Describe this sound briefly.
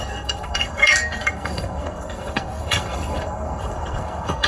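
Clinks and knocks from Starlink dish parts being handled and fitted together: the mast going into the four-legged stand.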